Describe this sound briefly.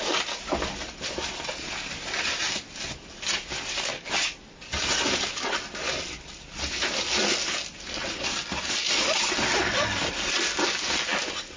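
Bubble wrap and plastic wrapping crinkling and rustling in irregular bursts as hands pull them off a taped cardboard box.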